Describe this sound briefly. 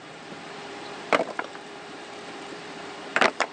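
Lexus GX470's 4.7-litre V8 working hard as the truck tries to climb a slickrock ledge, its tires scrubbing and squealing on the sandstone as they lose grip.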